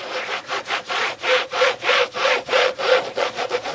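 A cloth scrubbed briskly back and forth over the square plastic drills of a diamond painting, wiping excess Mod Podge sealer off the drill tops: rhythmic rubbing strokes, about two to three a second.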